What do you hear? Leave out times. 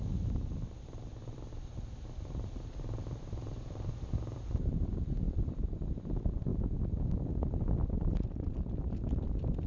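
Wind rushing over the microphone of a camera on a hang glider in flight: a loud, low, buffeting rumble.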